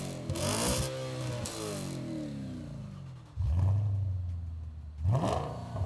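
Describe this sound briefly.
Audi B7 RS4's naturally aspirated 4.2-litre V8 blipped in a series of short free revs while stationary, first through the standard exhaust.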